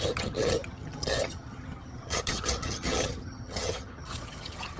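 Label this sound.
rooster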